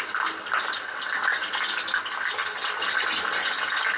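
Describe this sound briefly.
Raw pieces of desi chicken sizzling and spattering in hot oil in a kadai.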